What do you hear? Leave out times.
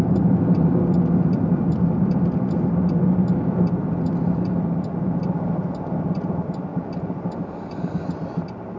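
Car engine and road noise heard from inside the cabin while driving, with a steady low hum.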